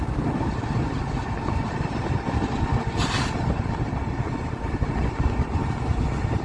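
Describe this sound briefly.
Steady rumble of travel while driving alongside a moving BNSF freight train.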